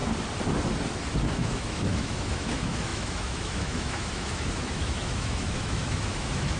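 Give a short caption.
Steady rain.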